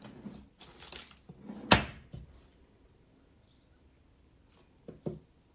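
Wooden dresser drawer rattling and knocking as a cat paws and tugs at its handle, with scuffing, then one loud sharp clack about two seconds in and two lighter knocks near the end.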